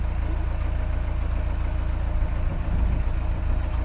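Narrowboat engine running steadily, a low, even hum as the boat cruises along the canal.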